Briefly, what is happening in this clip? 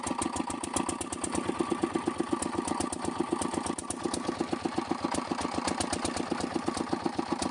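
Small diesel pump-set engine being hand-started.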